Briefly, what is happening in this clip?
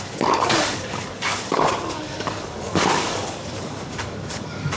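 Tennis racket strikes on the ball during a baseline rally.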